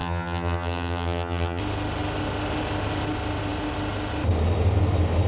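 Steady drone of a diesel train engine running, with a few level tones in it. About four and a half seconds in it changes abruptly to a louder, deeper hum.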